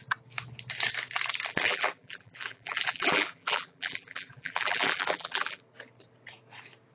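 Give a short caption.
Foil wrapper of a trading-card pack crinkling and tearing in bursts as it is opened.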